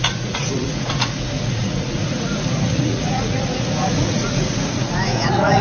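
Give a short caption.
Sliced zucchini and onions sizzling on a steel teppanyaki griddle while a metal spatula stirs them.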